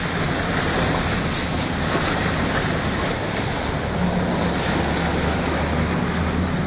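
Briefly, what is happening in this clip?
Truck driving through slush and water, with a steady rush of spray and wind on the microphone.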